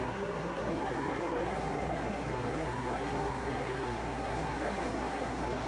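A steady low engine drone under indistinct voices of people in a street crowd.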